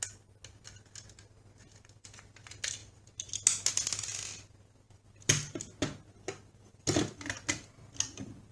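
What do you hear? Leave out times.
Sharp plastic clicks, taps and scraping as the plastic shell of a bird-shaped smoke alarm is handled and pried apart by hand.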